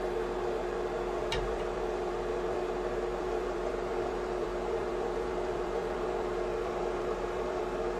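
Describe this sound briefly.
Hydraulic press power unit running with a steady hum, while a few light clicks come from the metal crimp tool being handled on the press plate.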